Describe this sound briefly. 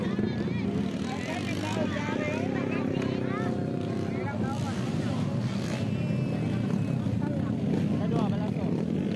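Small underbone racing motorcycles running on a dirt motocross track, their engines revving up and down, mixed with the constant voices of a crowd of spectators.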